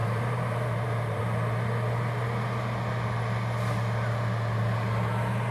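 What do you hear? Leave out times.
Feller buncher's diesel engine running steadily under load.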